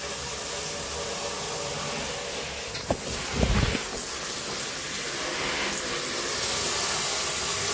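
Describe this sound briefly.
Handheld shower head spraying water onto potted plants in a bathtub: a steady hiss of spray hitting leaves, soil and the tub.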